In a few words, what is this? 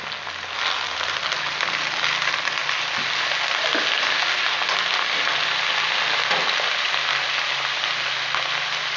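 frying food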